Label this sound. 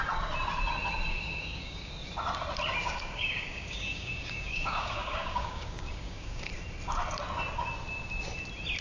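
turkey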